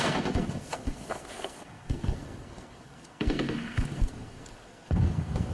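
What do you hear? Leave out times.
Battlefield gunfire.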